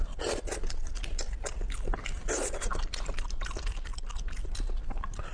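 Hands cracking and pulling apart a cooked lobster's shell coated in chili oil: a quick, uneven run of sharp clicks and crackles with a few wet, sticky tearing sounds, over a steady low hum.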